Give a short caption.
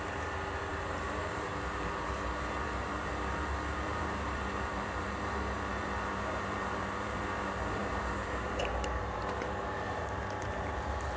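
Timken-type oil wear-test machine running steadily: its electric motor hums as it spins the steel test ring through the oil bath.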